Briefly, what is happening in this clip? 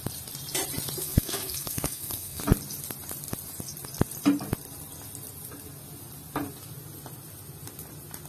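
Oil poured around an urad dal adai on a hot tawa sizzling.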